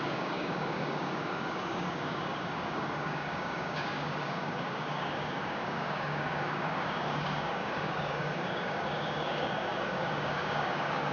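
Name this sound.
jet engine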